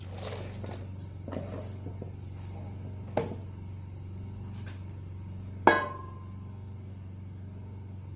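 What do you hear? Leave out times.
Scattered clicks and knocks of hands working with a knife, an aluminium pot and a tin can of tomato paste over a steady low hum.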